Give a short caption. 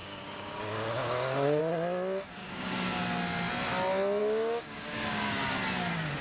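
Triumph Street Triple 765 RS inline three-cylinder engine heard from on board.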